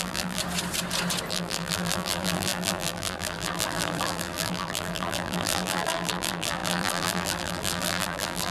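Wood chipper running with a steady engine drone and a fast, even clatter while branches are fed down its chute into the cutter.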